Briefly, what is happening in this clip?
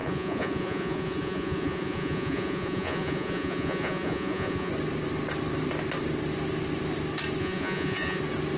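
A small engine running steadily, with a handful of sharp metallic clinks of hand tools striking steel rail and clamps, during work on a freshly thermite-welded rail joint.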